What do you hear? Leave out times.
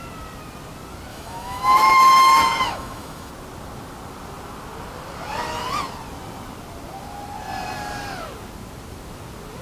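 A series of five drawn-out animal calls, each rising and falling in pitch.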